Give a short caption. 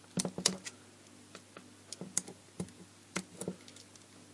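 Irregular small clicks and scrapes of a precision screwdriver tip probing and picking around the edge of an LED spotlight's three-LED module and housing, with quiet gaps between.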